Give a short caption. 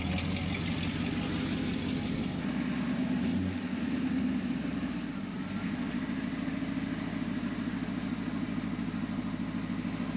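1929 Ford Model A hot rod truck's engine running.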